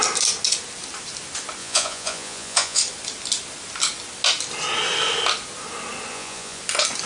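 Light, scattered clicks and ticks of a yellow utility knife being handled at a table, a few sharp taps a second apart, with a soft faint rustle about halfway through.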